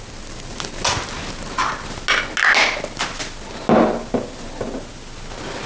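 Handling of a foundation bottle and its cap: a few scattered sharp clicks and small knocks, with a cluster about two seconds in and the loudest knock about three and a half seconds in.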